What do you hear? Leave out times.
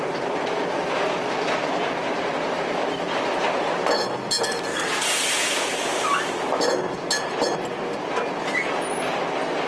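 Wood-chip trailer being unloaded on a mill's truck dumper: heavy machinery running steadily.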